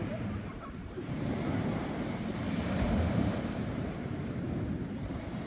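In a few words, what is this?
ocean waves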